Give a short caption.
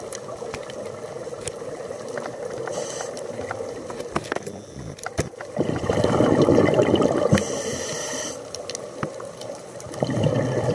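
Scuba diver breathing through a regulator underwater: several long surges of exhaled bubbles, with short hissing intakes of breath between them.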